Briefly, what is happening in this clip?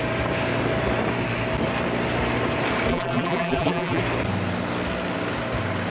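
A boat's engine running steadily with a constant hum, heard on board, with water hissing along the hull.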